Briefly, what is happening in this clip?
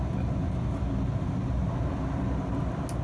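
Roof-mounted RV air conditioner running: a steady low hum with the rush of air from the ceiling vents.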